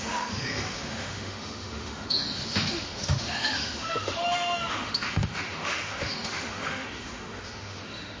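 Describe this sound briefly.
A men's indoor volleyball rally: several sharp hits of the ball.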